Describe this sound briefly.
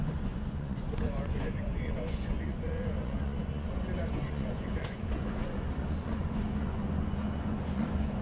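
Tezgam Express passenger coaches rolling past as the train departs.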